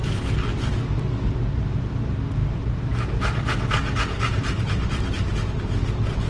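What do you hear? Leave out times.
Garlic cloves being grated on a round perforated metal grater plate.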